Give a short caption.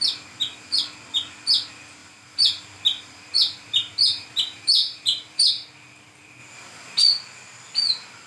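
Brown-throated sunbird (kolibri kelapa) calling.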